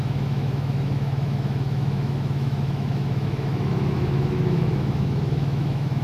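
Steady low mechanical hum, like a motor running, that holds one level throughout with no clicks or other distinct events.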